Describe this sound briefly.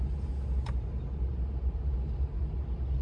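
A CSX mixed freight train rolling slowly through a grade crossing: a steady low rumble of the cars' wheels on the rails.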